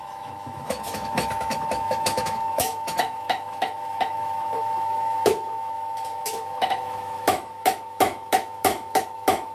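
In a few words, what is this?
power hammer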